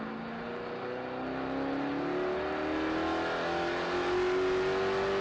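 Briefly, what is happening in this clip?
Spec Corvette race car's V8 engine under racing load, heard from inside the car.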